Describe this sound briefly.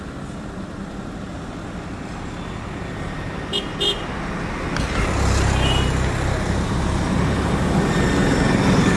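Roadside traffic noise.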